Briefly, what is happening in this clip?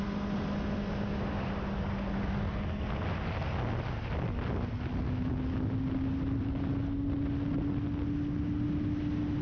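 Motorcycle engine running at a steady cruise.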